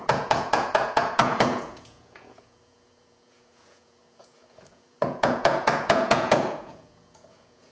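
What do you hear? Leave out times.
Bench chisel struck in quick runs of light blows, chopping out the waste of a half-blind dovetail socket along the scribed baseline.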